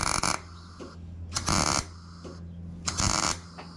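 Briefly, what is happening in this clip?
A MIG welder laying short welds on a steel manure-alley scraper.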